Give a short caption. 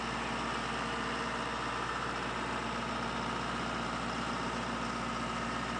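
John Deere 5100E tractor's diesel engine idling steadily, its tone changing abruptly a few times.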